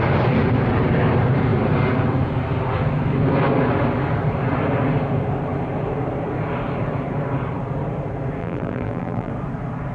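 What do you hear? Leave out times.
Airbus A320-family twin-jet airliner at takeoff power, lifting off and climbing out past.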